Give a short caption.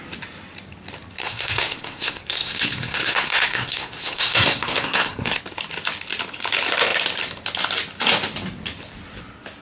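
Foil Magic: The Gathering booster pack wrapper being torn open and crinkled by hand.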